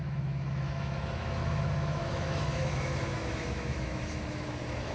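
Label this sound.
freight train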